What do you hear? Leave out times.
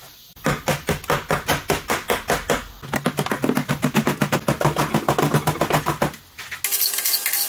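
Hammer blows on a rusted steel wheel arch: a few scattered knocks.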